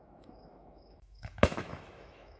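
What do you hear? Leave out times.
Aerial fireworks going off.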